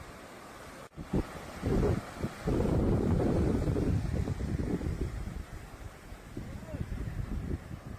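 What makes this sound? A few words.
ocean waves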